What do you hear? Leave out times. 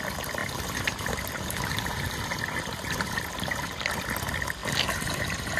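Puddle water draining down a drain hole: a steady rush and gurgle of water swirling into the drain, with scattered small pops.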